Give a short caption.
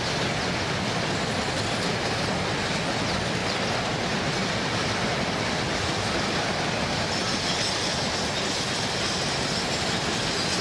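Freight train of hopper cars and boxcars rolling steadily past, a continuous rumble of wheels on rail.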